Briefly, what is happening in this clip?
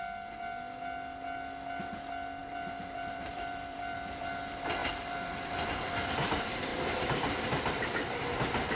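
A Kintetsu electric train passes over a level crossing, its wheels clattering over the rail joints and its motors whining, while the crossing's warning bell rings steadily.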